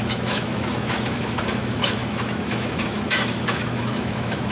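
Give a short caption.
Wire whisk clicking and scraping against a stainless steel bowl as lemon curd is stirred while it cooks and thickens.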